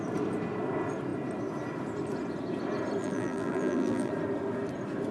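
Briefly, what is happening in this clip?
An Entlebucher Mountain Dog and a Beagle play-wrestling on grass.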